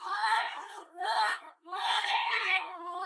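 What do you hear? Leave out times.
Children singing in short phrases, with brief pauses between them.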